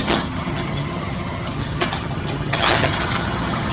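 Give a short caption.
Peterbilt 320 natural-gas automated side-loader garbage truck at work.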